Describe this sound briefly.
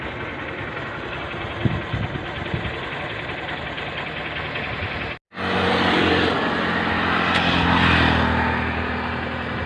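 Moving vehicle on the road: a steady engine hum under road and wind noise.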